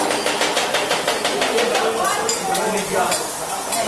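Metal spatulas clacking rapidly against a steel teppanyaki griddle, several sharp strikes a second, thinning out about halfway through, with restaurant chatter underneath.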